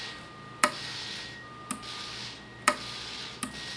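Toggle switch on a FASSTest 14-channel RC transmitter clicking four times as it is flipped between flight modes. Between the clicks there is a faint high whine, typical of the glider's wing servos moving the flaps and ailerons.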